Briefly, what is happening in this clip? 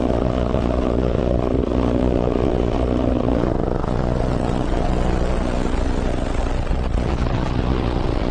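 Helicopter hovering at close range, its rotor and turbine engines running loud and steady throughout.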